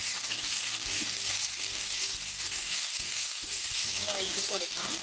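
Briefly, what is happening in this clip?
Sliced onions and green chillies sizzling as they fry in hot sunflower oil in a metal kadai, stirred with a wooden spatula that scrapes and knocks against the pan.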